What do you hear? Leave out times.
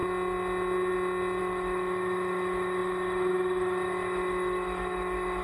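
Electric motor and propeller of an FPV flying wing, heard from its onboard camera.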